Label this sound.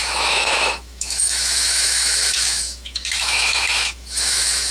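breathing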